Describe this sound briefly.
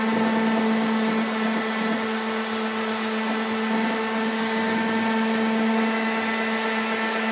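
Ryobi random orbital palm sander running steadily, its pad sanding blue paint off a steel double-bit axe head. A steady motor hum under the rasp of the sanding disc.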